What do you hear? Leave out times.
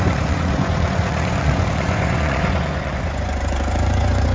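1956 Allis-Chalmers Model B tractor's four-cylinder engine running at low speed. The engine note shifts a few times as the tractor is moved.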